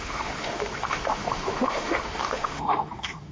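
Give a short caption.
Sea kayak paddle strokes in calm water.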